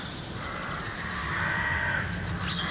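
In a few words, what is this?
crow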